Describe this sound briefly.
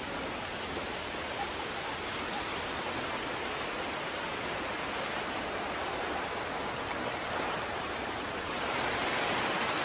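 Ocean surf.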